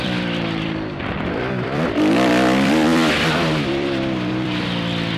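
Motocross bike engine revving hard as the bike is ridden over a dirt track, its pitch rising and falling with throttle and gear changes. The throttle snaps open loudly about one and a half seconds in, and the revs fall away again after the middle.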